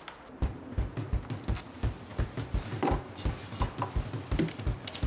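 Metal parts and tools handled as the cam cover comes off a Suzuki K6A three-cylinder engine: scattered light clicks and one louder metallic clank about two and a half seconds in. Under them runs a regular low thump about three times a second.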